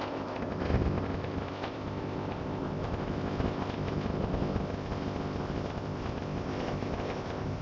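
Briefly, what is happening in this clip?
Loud, steady rush of freefall wind buffeting the camera's microphone during a tandem skydive, swelling and easing a little from moment to moment.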